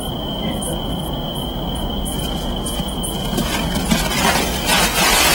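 A steady high insect trill with quick chirps repeating over it. About four seconds in comes a short loud burst of scuffling and spraying sand as giant kangaroo rats leap and kick up dust.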